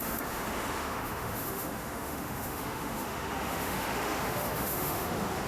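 Road traffic on a busy city street: a steady rush of passing cars and a truck, tyres and engines blending into one even noise that swells slightly near the end.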